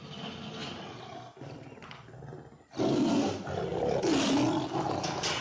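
Tiger roaring: a quieter low rumble at first, then a sudden loud roar about three seconds in that carries on.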